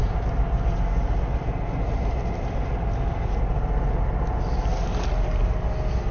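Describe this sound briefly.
Engines of a high-speed passenger ferry heard inside its cabin: a steady, loud low rumble, with a faint engine tone that slowly falls in pitch.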